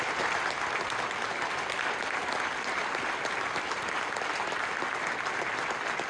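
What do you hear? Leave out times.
Audience applauding.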